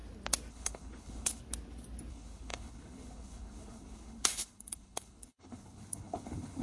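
A charcoal fire in a metal fire box crackling, with irregular sharp pops and snaps over a low steady rumble. There is a brief dropout partway through, and the crackling comes more densely after it.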